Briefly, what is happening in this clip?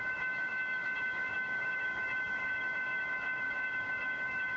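Railroad grade crossing warning bell ringing continuously while the signals are active.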